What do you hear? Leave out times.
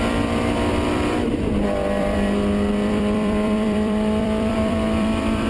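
Race car engine heard from inside the cockpit under hard driving, its pitch climbing as it accelerates and dropping sharply at each gear change.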